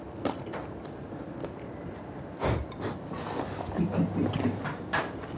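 A person faintly slurping and chewing a mouthful of noodles, with a few soft clicks from the mouth.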